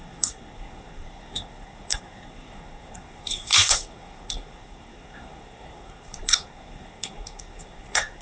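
Small sharp clicks and taps of a plastic spudger and fingertips working on an opened smartphone's frame and flex cable, a handful scattered through, with the loudest quick cluster of clicks about three and a half seconds in.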